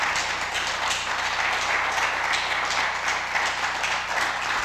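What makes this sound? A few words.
applause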